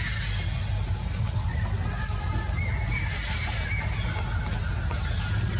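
Outdoor ambience: a steady low rumble with short high-pitched hissing bursts roughly every three seconds.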